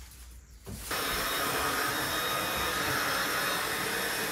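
Small handheld vacuum cleaner switched on about a second in, then running steadily with an even whine as it sucks yarn clippings off a carpet.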